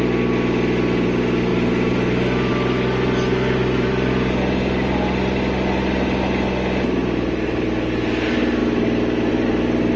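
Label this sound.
truck engine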